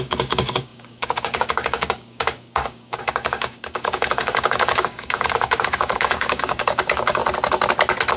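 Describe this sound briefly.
Typing on a Hansung electro-capacitive (non-contact) keyboard.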